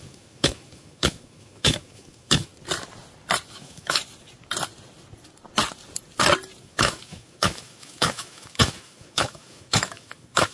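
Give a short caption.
A three-tined hand hoe chopping into dry, grassy soil as the ground is tilled.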